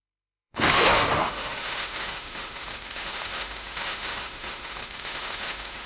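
A lit fuse fizzing and crackling as it burns, spitting sparks. It starts suddenly under a second in with a louder burst, then settles into a steady hiss full of small crackles.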